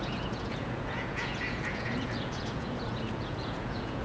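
Birds chirping and calling in quick short notes, busiest about a second to two and a half seconds in, over a steady background noise.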